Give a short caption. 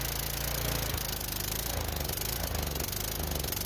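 A Troy-Bilt Super Bronco's 20 hp Kohler Courage single-cylinder engine catches on full choke and runs steadily.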